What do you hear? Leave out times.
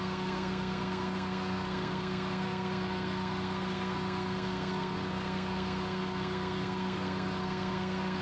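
Corley circle sawmill running steadily at one constant pitch and not cutting.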